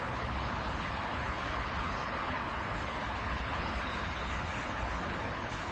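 Steady hum of distant city street traffic from the avenue below, with a deep low rumble underneath.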